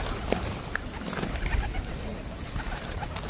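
A flock of feral pigeons being hand-fed: cooing and wing flaps, with scattered short clicks and flutters.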